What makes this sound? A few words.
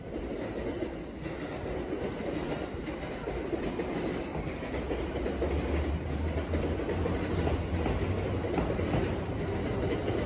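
train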